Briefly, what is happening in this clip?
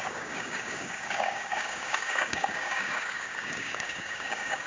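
Dog sled gliding over a snowy trail behind running huskies: a steady rushing hiss of the runners on snow, with scattered small knocks and scrapes.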